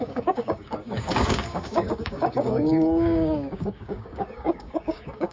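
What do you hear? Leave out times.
Chickens clucking in short repeated clucks.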